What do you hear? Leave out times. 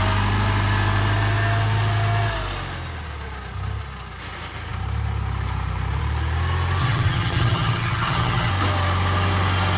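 New Holland TS90 tractor's diesel engine working under load as it pushes hard soil with its front blade.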